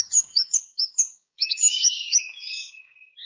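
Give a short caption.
Caged kemade songbird calling steadily: rapid series of sharp, high 'cit' chirps mixed with short scratchy warbled phrases, the 'cit keres' calling that keepers use to get other birds to answer.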